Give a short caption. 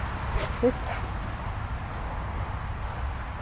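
Two dogs playing tug with a rope toy on grass.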